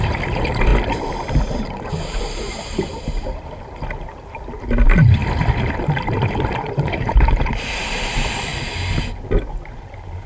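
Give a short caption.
Scuba regulator breathing heard underwater through a camera housing.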